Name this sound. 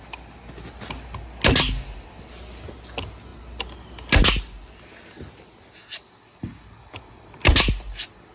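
nail gun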